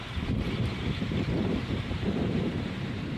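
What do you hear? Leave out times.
Dense, even rushing of a huge flock of shorebirds swirling past a sea kayak low over the water, wings and calls blending into one sound.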